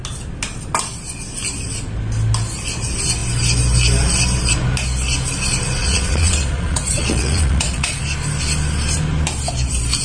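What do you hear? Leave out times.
Steel spoon beating eggs and milk in a stainless steel saucepan.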